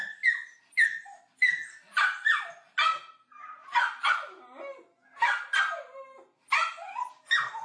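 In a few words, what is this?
dog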